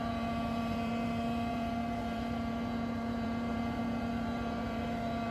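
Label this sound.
ground power unit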